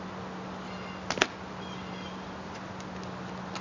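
A cat leap done the wrong way, with the hands hitting a stone wall first and the feet slamming in after, which is unsafe. It makes one sharp impact about one and a half seconds in, followed by a few faint scuffs as he climbs up the wall, all over a steady low hum.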